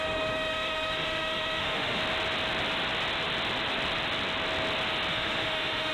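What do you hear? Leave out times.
Electric motor and pusher propeller of an F-27C Stryker RC flying wing in flight, a steady whine under heavy wind rush on the microphone.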